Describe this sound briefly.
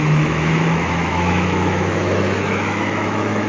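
Intercity coach bus driving slowly past through a muddy, waterlogged road, its engine running with tyres splashing through the mud and puddles.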